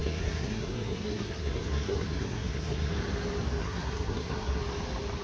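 Steady low rumble of an Airbus A380's jet engines at taxi power, with a constant mid-pitched hum over it.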